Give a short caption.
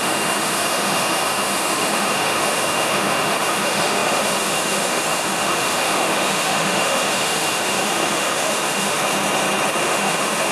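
An old flat file held against a steel pipe turning in a Colchester lathe, rasping steadily as it scrapes off the powder coating. The lathe runs underneath with a steady whine.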